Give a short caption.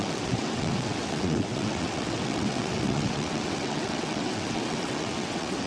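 Steady rushing of water flowing through open treatment basins and over their weirs, with wind buffeting the microphone in an uneven low rumble.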